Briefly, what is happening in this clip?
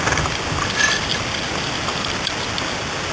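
Small waves lapping against the side of a small boat's hull, a soft crackly wash.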